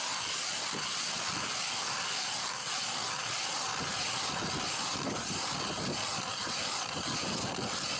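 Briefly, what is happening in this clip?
A hand-cranked ice auger's blades shaving through lake ice.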